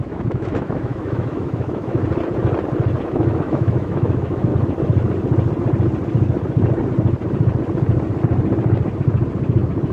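Fishing trawler's engine running with a steady low rumble, heard on deck with wind buffeting the microphone.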